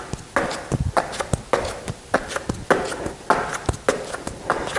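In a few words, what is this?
hand taps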